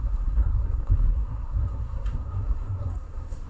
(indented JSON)
{
  "title": "Agn s at work Gares RadioFreeRobots",
  "latitude": "45.19",
  "longitude": "5.72",
  "altitude": "216",
  "timezone": "GMT+1"
}